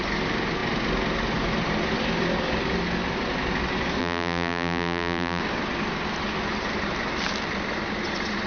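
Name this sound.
forklift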